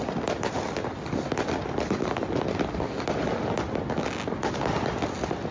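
Many fireworks bursting at once: an irregular, unbroken scatter of sharp pops and bangs, a few louder cracks standing out over a steady crackling haze.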